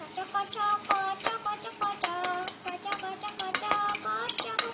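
Eggs being beaten with a metal utensil in a stainless steel bowl: rapid, irregular clinks and scrapes of metal on metal. A faint voice carries a tune underneath.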